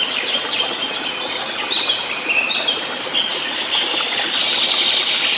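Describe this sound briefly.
Many birds chirping and singing at once, their calls overlapping without a break, over the steady rush of a waterfall.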